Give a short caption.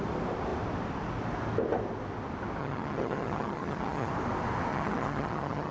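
Steady road traffic noise.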